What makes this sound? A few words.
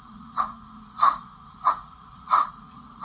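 model locomotive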